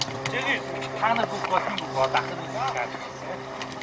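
Field sound from a soccer match: players and onlookers shouting short calls, several of them in the middle seconds, over a steady low hum. A few sharp knocks are mixed in.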